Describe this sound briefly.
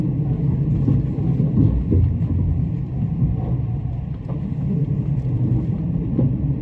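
Cabin sound of an E751 series electric limited express train in motion: a steady low rumble of wheels on rails.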